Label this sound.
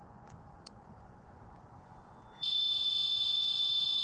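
drone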